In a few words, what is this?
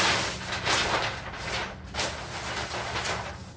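paper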